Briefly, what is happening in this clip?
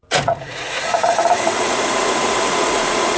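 Large 10 kVA bipolar Tesla coil firing: loud buzzing crackle of high-voltage arcs.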